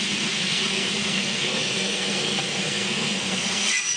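Workshop machinery running with a loud, steady whirring hiss over a low hum. About four seconds in, the sound shifts and thin high whistling tones come in.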